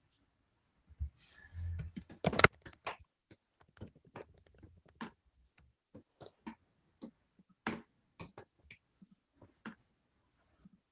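Typing on a computer keyboard: irregular key clicks, about two a second, with a rustle and one sharper knock about one and a half to two and a half seconds in.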